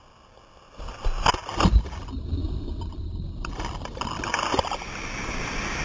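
Water splashing and sloshing around a stand-up paddleboard as it is paddled through choppy water, starting about a second in, with two louder splashes soon after.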